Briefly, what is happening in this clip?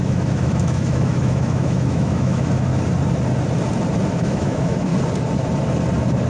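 A car driving along steadily.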